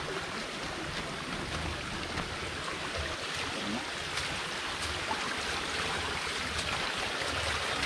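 Small stream of water running steadily, with a single sharp click a little under two and a half seconds in.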